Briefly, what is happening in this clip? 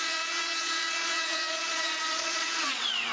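DeWalt 20V cordless die grinder spinning a round Kutzall burr into dry apple wood, a high steady whine whose pitch wavers and dips as the burr bites.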